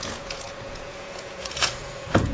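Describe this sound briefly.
Hands handling Bowman Chrome trading cards and a foil pack wrapper on a table: scattered soft taps and clicks.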